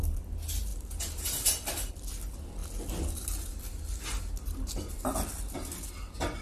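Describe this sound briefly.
Aluminium foil crinkling in several short crackly bursts as a foil-wrapped roll is handled, over a steady low hum.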